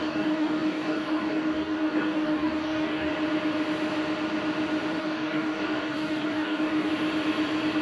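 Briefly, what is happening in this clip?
Boeing 737-800's CFM56-7B jet engines running at low thrust as the airliner taxis onto the runway and lines up: a steady drone with a constant hum.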